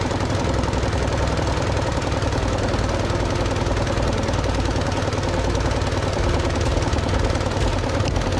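Harbor Freight 212cc gas engine running steadily and belt-driving a V-twin compressor pump, with the vent valve closed so the tank is charging. The sound is loud and even throughout.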